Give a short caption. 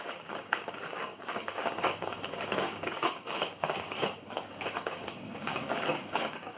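Plastic courier mailer bag crinkling and rustling as it is cut with scissors and torn open, with small clicks and scrapes as a cardboard box inside is handled.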